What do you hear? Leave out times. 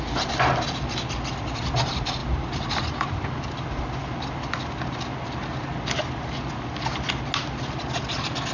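Hands handling an EPP foam RC airplane: foam and plastic rubbing, with scattered light clicks and knocks.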